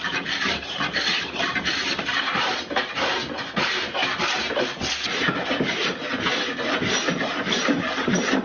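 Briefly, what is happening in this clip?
Small hand plane shaving a laminated wooden canoe-paddle blade down to thickness.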